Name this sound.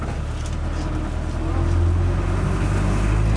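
bus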